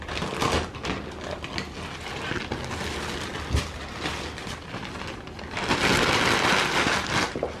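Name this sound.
plastic bag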